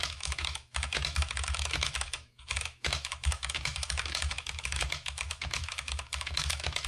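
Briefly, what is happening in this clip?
Stock Redragon K631 Castor 65% mechanical keyboard with red linear switches and a plastic plate, typed on fast and continuously with several short pauses. The keystrokes sound plasticky and cheap, with little or no ping.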